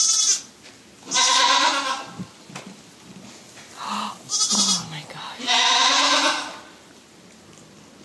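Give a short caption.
Southdown Babydoll ewe and her newborn lamb bleating back and forth.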